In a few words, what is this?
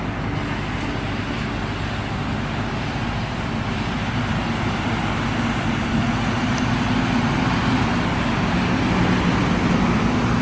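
rumble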